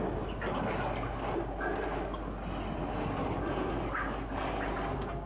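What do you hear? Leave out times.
Water sloshing and splashing in irregular bursts as people wade through a flooded, brick-arched mine tunnel.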